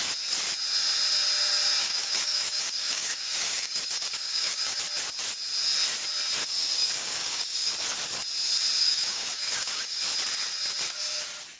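Benchtop bandsaw with a 3/16-inch, 6 TPI blade cutting through a wooden axe-handle blank: a steady high whine over the rasp of the cut. It stops suddenly near the end.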